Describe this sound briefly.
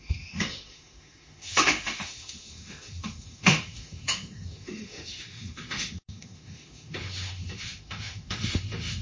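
A keychain with a metal clasp and plastic fob clicking and clinking as a puppy paws and chews at it, with scattered sharp clicks.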